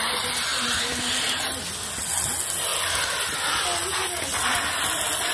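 A thin, pressurised water jet from a homemade bottle sprayer, pressurised with a hand air pump, hissing steadily as it sprays onto a bicycle tyre and rim.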